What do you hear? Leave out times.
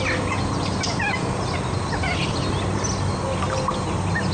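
Mallard ducklings peeping in quick runs of short high calls, with the hen's soft low quacks among them, over a steady low hum.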